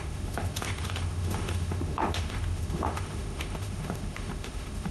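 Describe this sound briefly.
Reformed pink gym chalk crumbling and crunching in the hands: scattered sharp cracks and short gritty crunches.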